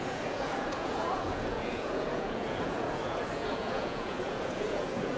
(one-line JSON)
{"title": "Heraklion Airport, departure hall - hundreds of passengers waiting in lines for check-in", "date": "2012-09-30 20:15:00", "latitude": "35.34", "longitude": "25.17", "altitude": "38", "timezone": "Europe/Athens"}